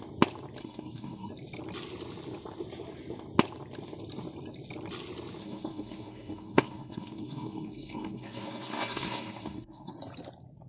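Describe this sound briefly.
Spiced water boiling hard in a large aluminium cooking pot, a steady bubbling hiss.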